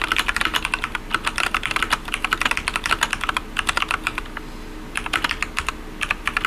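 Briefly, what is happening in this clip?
Continuous typing on a Discipline 65 mechanical keyboard fitted with 67 g Durock T1 tactile switches, in a wooden case: a dense run of key clicks and clacks with a few brief pauses.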